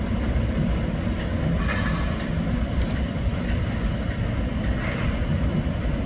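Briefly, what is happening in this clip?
Heavy diesel machinery at a concrete pour, most likely the concrete mixer truck's engine, running with a steady low rumble.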